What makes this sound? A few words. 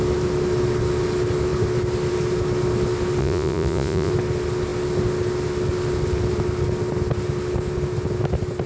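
outboard motor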